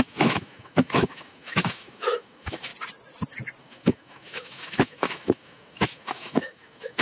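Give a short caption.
Steady high-pitched drone of insects.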